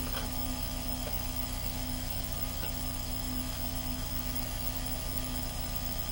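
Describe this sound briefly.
Steady electrical mains hum with a few thin high whine tones over hiss, on the soundtrack of an old reel-to-reel video tape recording. A few faint ticks come and go.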